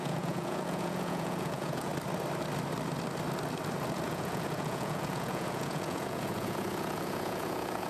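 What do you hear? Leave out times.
Battery-powered electric chainsaw running and biting into a flat-screen TV's casing with a loud, grating cut.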